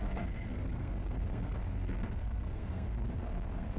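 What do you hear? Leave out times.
Tram running along its track, heard from inside at the front: a steady heavy rumble of wheels on rails.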